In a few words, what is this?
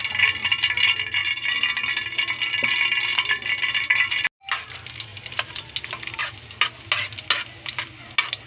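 frying pan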